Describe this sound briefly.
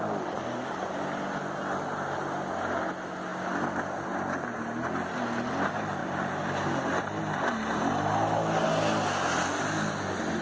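Jet ski engine running at speed, its pitch rising and falling with the throttle, over the rush of spray and wind as the craft skims across the water.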